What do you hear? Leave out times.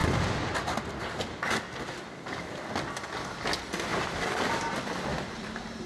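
Police stunt car being flipped and crashing onto the road: a run of heavy bangs and metal clattering.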